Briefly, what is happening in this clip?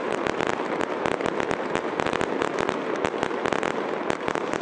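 Aerial fireworks bursting: a dense, continuous run of rapid pops and crackles that never lets up.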